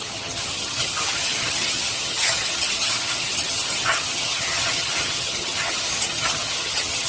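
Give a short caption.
Chopped onion, peppers and green chilli sizzling in hot oil in a metal kadhai as they are stirred with a spoon, which clicks sharply against the pan a few times.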